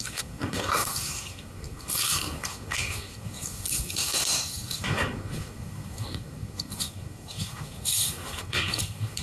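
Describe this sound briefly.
Hands handling small plastic toy cases and squishy toys close to the microphone.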